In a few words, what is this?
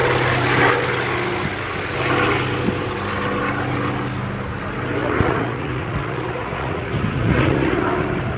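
airplane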